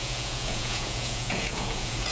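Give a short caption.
Red cabbage sizzling in a little olive oil in an aluminium saucepan on a gas burner while a spoon stirs it, with a few light knocks of the spoon against the pot.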